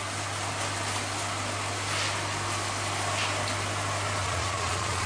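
Minced meat sizzling in oil in a frying pan: a steady hiss with a few faint pops, over a steady low hum.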